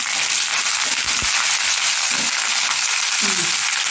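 Spices with ginger and melon-seed (char magaj) paste frying in hot oil in a pan, a steady sizzle, with the spatula stirring and a couple of short knocks against the pan about one and a half seconds in.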